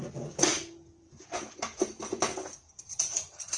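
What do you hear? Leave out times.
Metal clicking, clinking and scraping as the clamp joining a turbocharger's cast exhaust housing to its center section is fitted and the assembly is handled.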